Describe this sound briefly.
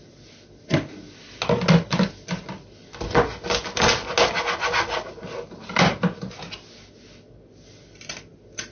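Kitchen scissors snipping off the fins, tails and heads of small roach (river fish).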